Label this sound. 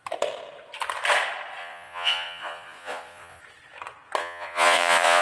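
marbles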